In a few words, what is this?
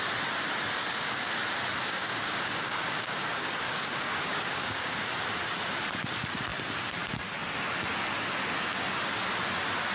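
waterfall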